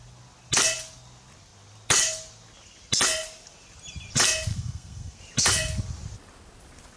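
Gare Falcon fully regulated PCP air rifle firing slugs in quick succession: six sharp shots, about one every second and a quarter.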